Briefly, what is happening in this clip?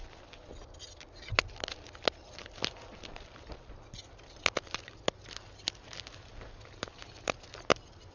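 Dyed gym chalk blocks crushed and broken by hand: irregular crisp snaps as pieces break, with a gritty crumbling of powder between them. Played sped up.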